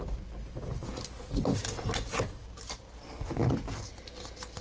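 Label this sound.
clicking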